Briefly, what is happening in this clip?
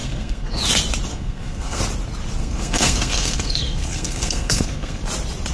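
Footsteps crunching through dry leaf litter and brushing through forest undergrowth, in irregular short rustles.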